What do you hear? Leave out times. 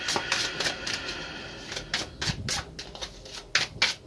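Egyptian tarot cards being shuffled and handled: a fast, irregular run of small crisp clicks and snaps.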